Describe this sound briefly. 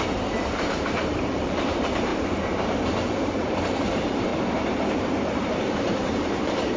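Wheels of a long babaranjang coal train's open wagons rolling over the rails.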